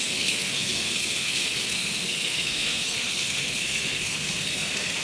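Monsoon rain falling in a steady hiss.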